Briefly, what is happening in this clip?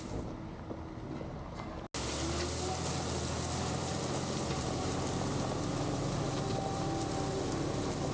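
Heavy equipment working gravel: an engine running steadily under a constant noisy rattle and rumble.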